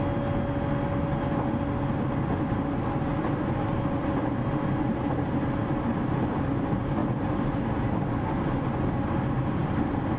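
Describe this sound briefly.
Running noise inside JR East 701 series electric train car KuMoHa 701-1510, cruising steadily between stations. A continuous rumble of wheels on rail carries a faint steady motor whine, with no change in speed.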